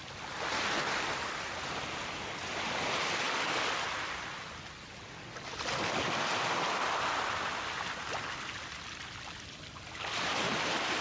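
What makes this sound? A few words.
ocean waves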